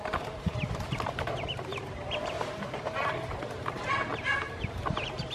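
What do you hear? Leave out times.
Ducklings pecking feed off the bottom of a plastic basin, their bills making many quick taps on the plastic, with scattered short peeps.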